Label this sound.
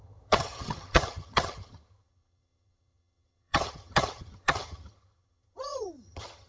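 handgun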